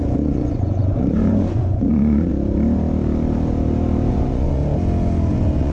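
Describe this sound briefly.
Honda XR dirt bike's single-cylinder four-stroke engine running under way on a trail, its pitch stepping up and down as the throttle and gears change.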